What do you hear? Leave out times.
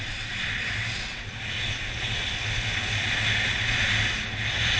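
Skis carving down a groomed piste.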